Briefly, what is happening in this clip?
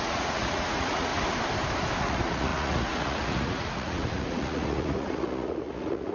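Sea surf washing with wind buffeting the microphone.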